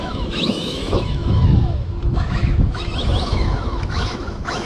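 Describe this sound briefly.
Kraton 6S brushless RC car's motor whining, rising and falling in pitch as it speeds up and slows down.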